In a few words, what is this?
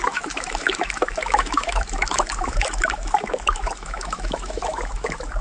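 stream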